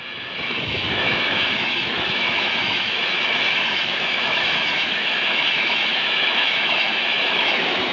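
Express passenger train's coaches running past close by at speed: a steady rush of wheels on rail and air that builds over the first second and then holds.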